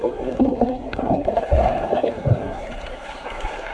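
Muffled underwater churning and gurgling of pool water stirred by swimmers, heard with the microphone under the surface, with a couple of dull low thumps about halfway through.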